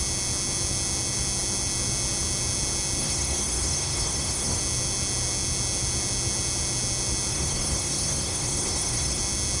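Steady faint hiss with a constant electrical hum and whine: the background noise of a webcam microphone in a quiet room, unchanging throughout.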